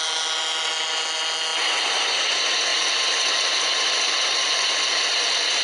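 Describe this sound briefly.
HO-scale model diesel locomotives running on track, with the steady whir of small motors and wheels on rail joints.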